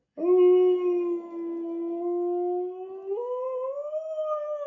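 A husky giving one long howl, held level at first, then stepping up in pitch about three seconds in and rising slightly toward the end.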